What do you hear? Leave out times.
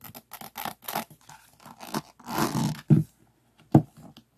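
Fingers scratching and rubbing over the faceted resin drills of a finished diamond painting, in repeated short strokes.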